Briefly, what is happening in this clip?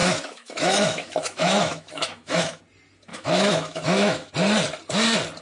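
Hand-held immersion blender pulsed on and off in short bursts, its motor speeding up and winding down each time as it churns pressure-cooked amaranth greens in liquid.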